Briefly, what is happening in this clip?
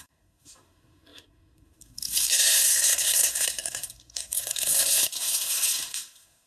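Whole coffee beans being poured into a coffee grinder's clear plastic hopper. Scattered rattles and clicks come first.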